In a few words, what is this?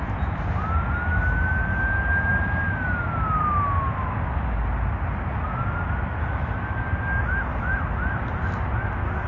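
siren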